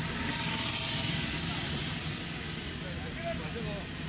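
Steady engine hum and road noise of a car moving slowly in traffic, heard from inside the cabin, with a brighter hiss over the first couple of seconds.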